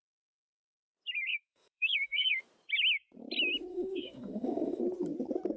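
Birdsong: a small bird's short chirping phrases start about half a second in, then a dove's low cooing comes in about halfway through and continues.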